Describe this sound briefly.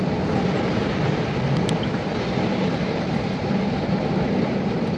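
River water washing and gurgling around the bamboo poles of a raft as it moves across a river, with a few light knocks.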